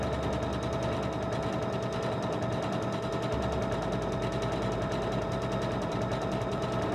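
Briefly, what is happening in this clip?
Singer Confidence 7640 computerized sewing machine running at a steady speed while sewing a decorative stitch, the needle going in a fast, even ticking rhythm over a steady motor hum.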